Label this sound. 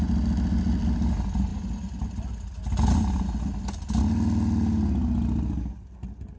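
motorcycle engine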